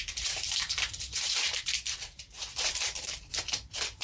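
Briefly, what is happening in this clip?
Foil wrapper of a Pokémon TCG Evolutions booster pack being torn open and crinkled by hand.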